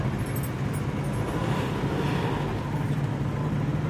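Large 4x4 vehicle engines running with a steady low hum.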